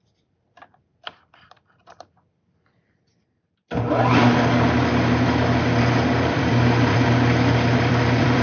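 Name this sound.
drill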